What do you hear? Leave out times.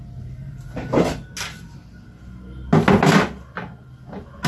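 Things being put into a wooden drawer: a flat cardboard package and a metal fence rail knock, slide and scrape against the drawer's MDF bottom and sides in irregular bumps.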